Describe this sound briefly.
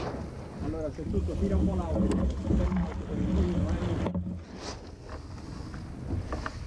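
Wind buffeting the microphone and water rushing along the hull of a small sailboat running under spinnaker, with scattered sharp knocks and clicks on deck.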